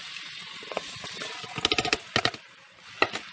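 Cubes of pork fat sizzling in hot oil in a pot, a steady hiss. A quick run of sharp clicks and knocks comes about one and a half seconds in, and one more near the end.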